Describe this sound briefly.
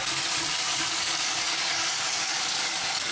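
Mud crab and prawns frying in a big saucepan.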